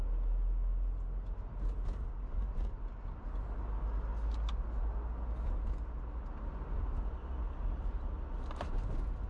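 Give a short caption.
Car cabin noise while driving: a steady low rumble of engine and tyres on the road, with a few brief sharp clicks or knocks.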